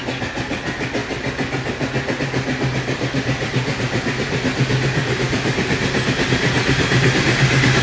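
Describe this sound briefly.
Steam tank locomotive No. 1054, an 0-6-2 Coal Tank, drawing a train of coaches past.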